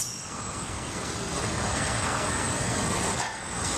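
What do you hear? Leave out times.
Continuous machinery din of a car body-shop assembly line, where industrial robots work on bare car bodies. A thin, steady high whine sits over the noise, which dips briefly a few times.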